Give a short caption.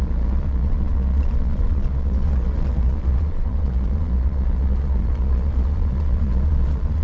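Scania R440 truck's diesel engine running steadily under way, a deep even rumble with road noise.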